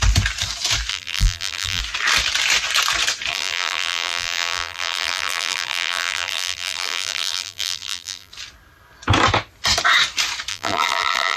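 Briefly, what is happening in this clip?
A sheet of brown baking paper being folded, creased and crumpled by hand.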